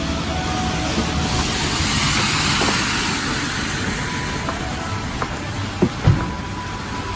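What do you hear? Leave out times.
A road vehicle passing close by.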